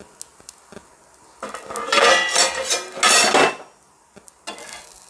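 Metal cookware clattering and scraping against an iron tava for about two seconds, ending in two sharp clanks, then faint sizzling of the batter frying on low heat near the end.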